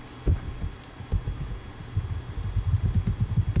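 Typing on a computer keyboard, heard as a quick, irregular run of dull low thuds with faint clicks, after one louder thump about half a second in.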